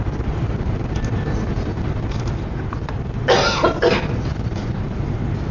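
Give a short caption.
Steady low rumble of room noise.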